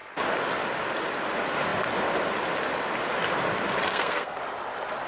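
Steady outdoor rushing noise that starts abruptly, with one sharp click about one and a half seconds in and a slight drop in level a little past the middle.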